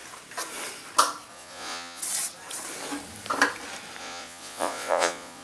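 Scattered knocks and rubbing against wood, with four or five sharp knocks, as someone climbs up through a wooden attic access hatch with gloved hands on the frame.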